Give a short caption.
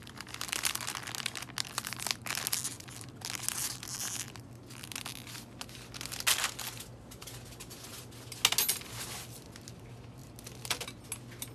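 Plastic snack packets crinkling as they are handled and dropped into a plastic shopping basket.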